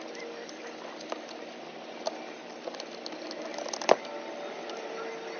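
Screwdriver driving the float-bowl screws into a 1957 Johnson 7.5 hp outboard carburetor: small scattered clicks and scrapes of metal on metal, with one sharper click about three and a half seconds in, over a faint steady hum.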